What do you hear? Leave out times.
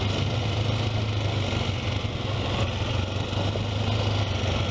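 ATV engine running steadily as the quad rides along a dirt trail, heard from on board the machine, with tyre and trail noise mixed in.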